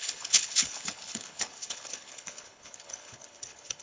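Footsteps on a hard surface, a few sharp steps a second, growing fainter and sparser toward the end.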